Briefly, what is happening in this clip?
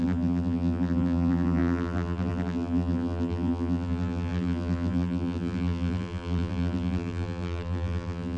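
ATV engine running at steady trail-riding throttle, with heavy low rumble.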